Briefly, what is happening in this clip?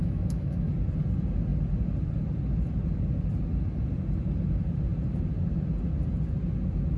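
Steady cabin noise of a jet airliner on approach, heard from inside: an even low rumble of engines and airflow, with a faint steady hum over it.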